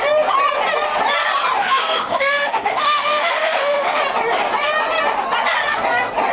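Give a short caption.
A large flock of Partridge Cochin chickens clucking and calling continuously, many birds at once, with roosters crowing among them.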